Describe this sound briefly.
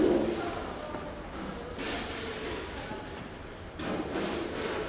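Background chatter of several people.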